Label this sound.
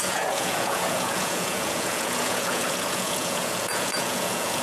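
ladle and pot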